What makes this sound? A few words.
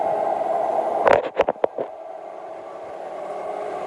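model train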